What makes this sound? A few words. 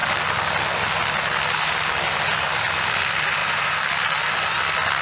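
propeller aircraft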